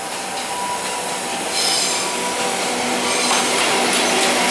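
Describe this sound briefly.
A JR Freight container train, hauled by an EF64 electric locomotive, passing close by.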